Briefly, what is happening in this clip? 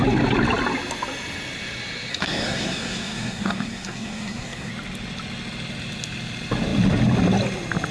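A scuba diver breathing on a regulator underwater.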